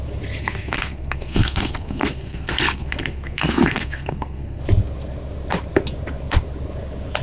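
Crunchy chewing of dry cornstarch mixed with water chestnut starch, eaten by the spoonful: a dense run of crisp crunches in the first half, then single crunches about once a second.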